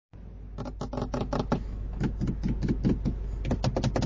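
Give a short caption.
Fingers tapping and knocking on the hard plastic dashboard and centre-console panels of a 2010 Kia Forte SX: many short clicks and knocks, some in quick runs.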